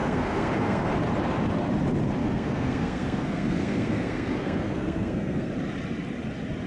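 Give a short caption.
Wind rumbling on the microphone, mixed with the wash of water along the hull of a large passing car ferry.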